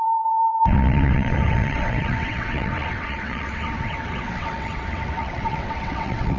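A single steady beep tone lasting about a second, then the rumbling noise of a fuel filling-station explosion fireball, which starts abruptly and slowly fades.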